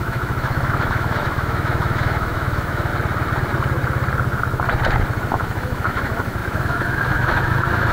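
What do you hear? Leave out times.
Motorcycle engine running steadily at low speed while the bike is ridden slowly over a gravel and dirt track, with occasional light clicks.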